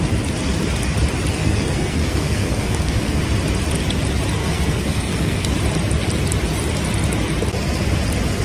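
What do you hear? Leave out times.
Steady rush of flowing water, an even wash of noise with a deep low rumble.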